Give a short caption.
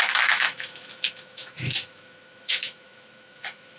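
Protective plastic film being peeled off a PC case's glass side panel.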